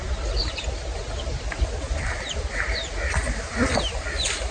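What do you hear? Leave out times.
Birds chirping: many short, quick chirps that slide downward, scattered irregularly, over a low steady rumble.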